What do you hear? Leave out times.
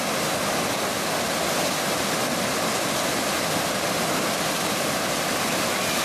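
Loud, steady rushing of whitewater pouring over a river's standing surf wave.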